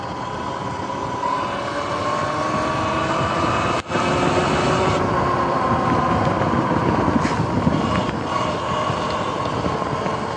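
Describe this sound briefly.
Electric dirt bike's motor whining while riding, its pitch rising and falling with speed, over a steady rush of wind and tyre noise.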